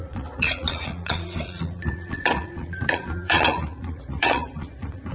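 Metal spoon clinking and scraping against an aluminium pan as ghee is knocked off it into the pan: a handful of separate clinks and short scrapes, the loudest nearly three and a half seconds in.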